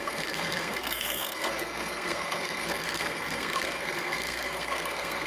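A bicycle coasting: the rear freewheel's pawls tick rapidly and steadily over a constant hiss.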